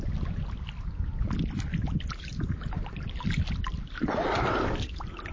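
Wind buffeting the microphone over splashing, sloshing water, with a louder splash-like rush about four seconds in.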